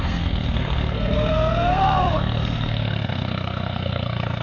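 Steady, engine-like running of a homemade mini tractor as it pulls a loaded trolley, a low pulsing drone. A brief tone rises and falls about two seconds in.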